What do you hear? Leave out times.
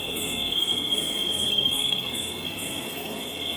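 Chorus of night-singing insects: a steady high-pitched trill.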